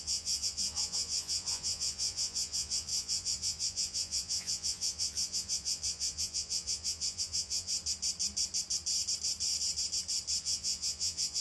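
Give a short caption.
Insects singing outdoors in a steady, high-pitched, fast-pulsing drone that never lets up.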